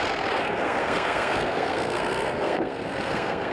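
Ground spinner firework (chakri) whirling fast on the ground with a steady, loud rushing hiss as it throws sparks, dipping briefly about two and a half seconds in.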